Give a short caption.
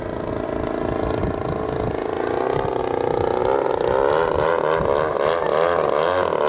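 Radio-controlled HK Slick 540 aerobatic plane flying, its 35cc MLD two-stroke petrol engine and 20x8 propeller rising and falling in pitch as it manoeuvres.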